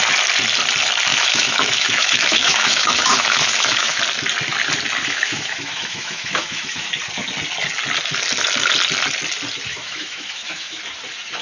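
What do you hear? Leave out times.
Chicken rista meatballs deep-frying in hot oil in a kadai.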